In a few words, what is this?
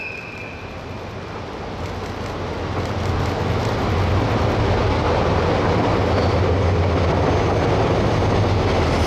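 train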